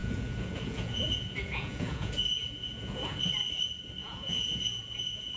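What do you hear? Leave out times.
Hakone Tozan Railway Moha 1 electric railcar's wheels squealing as they run through a curve.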